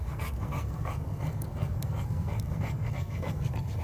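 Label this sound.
dog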